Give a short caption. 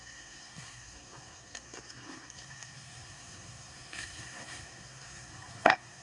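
Steady high insect chorus, with scattered sharp clicks and knocks from cooking work over it.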